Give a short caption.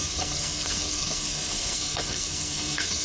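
Chopped onion sautéing in a metal pot.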